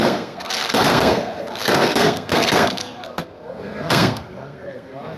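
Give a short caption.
A rapid volley of aerial fireworks: sharp bangs and crackles follow one another throughout.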